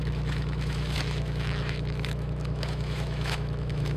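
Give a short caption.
Clear plastic shipping film being peeled off a hard roof box and crumpled by hand, crinkling and crackling in irregular bursts over a steady low hum.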